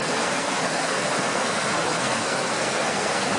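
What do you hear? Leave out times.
River swollen by a flash flood, pouring and churning over a low weir step: a steady, loud rush of water.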